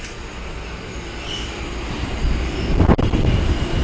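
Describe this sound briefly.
Tokyo Metro Ginza Line 1000-series train arriving at an underground platform and braking to a stop.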